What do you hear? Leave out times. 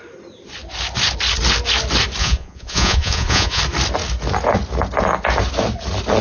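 Stone roller rubbed back and forth on a flat stone grinding slab (sil-batta), grinding spices.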